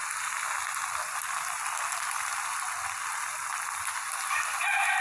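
Chicken macaroni with ketchup sizzling in a frying pan: a steady frying hiss with scattered small pops and crackles. Near the end there is a brief pitched sound, then the sound cuts off suddenly.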